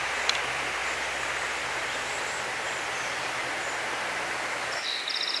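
Steady rush of flowing stream water with a faint low hum under it. Near the end the hum drops out and a bird gives a quick, high trill.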